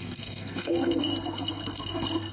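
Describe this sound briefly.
Water running from a tap, a steady rushing hiss, over a steady low hum.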